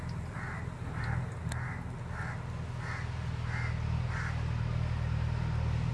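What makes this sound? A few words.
frying oil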